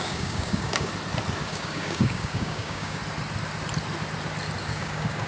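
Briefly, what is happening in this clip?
Bamboo raft being poled along a calm river: light knocks and clicks from the raft and pole over faint water sounds, with a low steady hum underneath and faint voices now and then.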